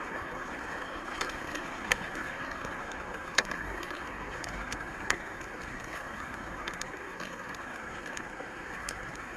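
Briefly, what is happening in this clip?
Muffled underwater rushing heard from inside a GoPro's waterproof housing as it sinks on a fishing line, fading gradually, with scattered sharp clicks.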